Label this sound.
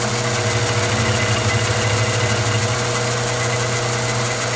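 milling machine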